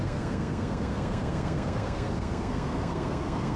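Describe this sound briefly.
Steady rushing noise of surf breaking on a steep beach.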